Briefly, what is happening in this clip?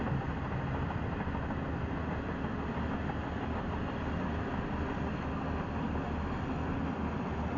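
Heavy diesel earthmoving machinery running steadily under load, a dense, loud engine noise with a thin high whine that rises and falls.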